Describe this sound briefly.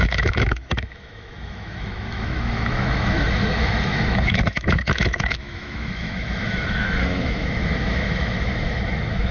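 Onboard sound of a motocross bike's engine under race throttle on a dirt track, rising and falling as the rider accelerates and backs off for turns.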